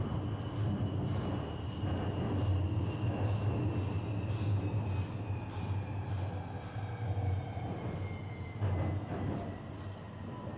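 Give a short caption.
Inside a CSR Zhuzhou A5 metro car with IGBT-VVVF traction: the low rumble of wheels on rail under the whine of the traction inverter and motors, which glides slowly down in pitch as the train slows for the station.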